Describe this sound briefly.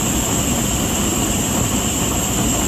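A Bernzomatic handheld gas torch burning with a constant, even hiss of flame. It is heating a folded copper coin-ring blank to cherry red to anneal and soften it for folding.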